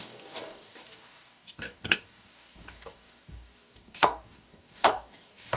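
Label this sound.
knife chopping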